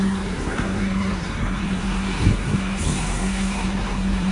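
Adelaide 3000/3100 class diesel railcar running with a steady low engine drone, a single thump about two seconds in, then a short burst of air hiss.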